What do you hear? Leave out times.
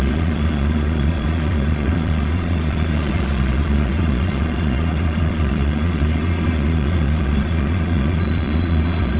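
City bus running, heard from on board: a steady low rumble.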